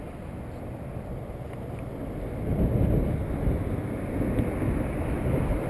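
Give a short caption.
Cars driving past at low speed, their engines and tyres making a steady rumble, with wind on the microphone.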